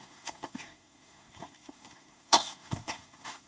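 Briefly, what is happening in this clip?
Hoe chopping repeatedly into thorny brush and soil.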